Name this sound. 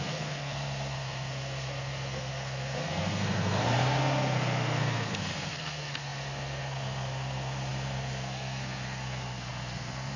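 buggy engine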